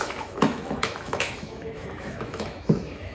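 A kraft-paper treat pouch handled in the hands, giving a few soft, scattered crackles and clicks.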